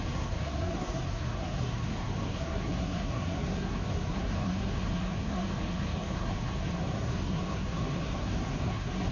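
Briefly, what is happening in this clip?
Freightliner Cascadia semi-truck cruising, heard from inside the cab: a steady engine drone with tyre and road noise.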